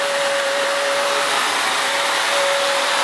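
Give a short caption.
Canister vacuum cleaner running steadily with a high motor whine over rushing air.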